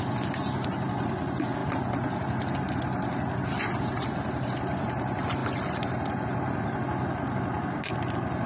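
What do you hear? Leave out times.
Steady low drone of a boat engine running on the river, with a few short clicks and knocks scattered through it.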